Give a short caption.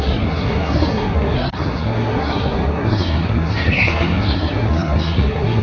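Birds chirping repeatedly.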